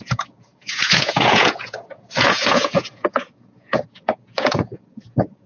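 A sheet of paper being handled: two longer rustles near the start, then several short, sharp crackles.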